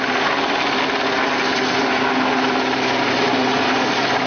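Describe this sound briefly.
Westland Sea King helicopter hovering, its rotor and twin turboshaft engines running in a steady drone.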